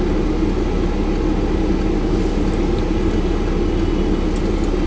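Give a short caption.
Steady low rumble of a Mercedes-Benz GL-Class SUV standing at idle, heard inside the cabin.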